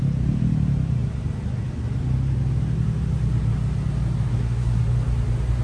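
A steady, low mechanical hum from a running motor, even throughout.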